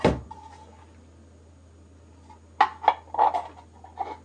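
Hard plastic knocks and clacks as a hobby servo with a 3D-printed bevel gear is handled against a 3D-printed turntable: one sharp knock about a quarter second in, then a quick irregular run of four or five clacks in the second half.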